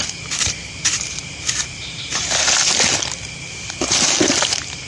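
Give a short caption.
Digging by hand in loose soil and leaf litter: scattered crackles and small clicks of dirt being broken up.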